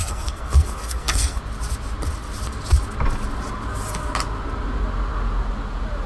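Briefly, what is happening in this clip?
A small deck of astrology cards shuffled by hand.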